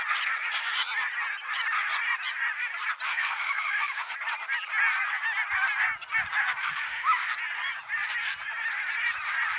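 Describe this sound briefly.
A large flock of barnacle geese calling together.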